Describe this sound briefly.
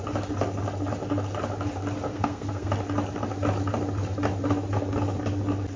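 Electric meat grinder running steadily, a motor hum over a rattling grind as coated ice cream bars are forced through the auger.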